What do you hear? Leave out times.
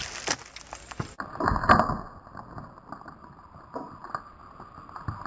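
A person falling and sliding down a steep bank of loose dirt and gravel.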